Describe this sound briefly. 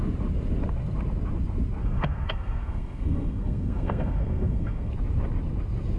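Wind buffeting the microphone as a loud, rough low rumble.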